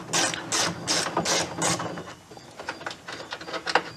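Hand ratchet wrench clicking in quick strokes as 10 mm bolts on a VW Beetle door's window regulator are backed out. The strokes come about two to three a second, then turn fainter and sparser after about two seconds.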